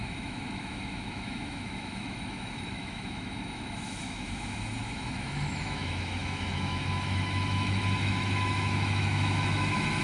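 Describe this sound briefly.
3000/3100 class diesel railcar pulling away from the platform.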